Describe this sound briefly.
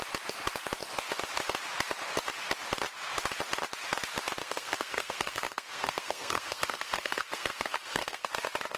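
A Standard Fireworks 1000-wala string of firecrackers going off.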